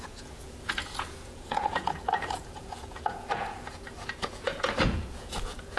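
Plastic battery-box cover being fitted over a trailer's breakaway battery: scattered clicks, knocks and rubbing of plastic. The loudest is a dull thump about four and a half seconds in as the cover is pressed down.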